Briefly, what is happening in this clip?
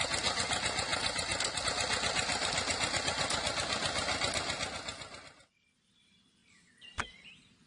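Small electric motor and drive of a homemade toy tractor running steadily with a fast, even rattling whir.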